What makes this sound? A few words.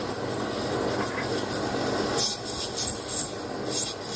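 metal scraping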